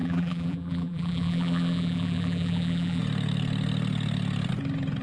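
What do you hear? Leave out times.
Small electric motor of a DIY model tractor running steadily.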